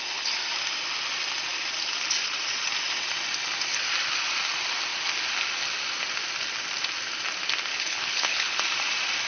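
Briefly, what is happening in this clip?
Pork loin pieces in a wet starch batter deep-frying in oil at 180 °C for the first fry: a steady sizzle with a dense crackle of tiny pops.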